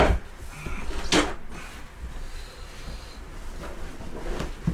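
Wooden dinette table sections being pushed together and knocking into place: two sharp knocks about half a second and a second in, then lighter knocks near the end. A steady low rumble runs underneath.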